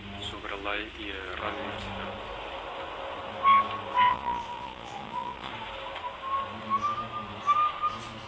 radialx on FM radio intersects with live living room studio ambience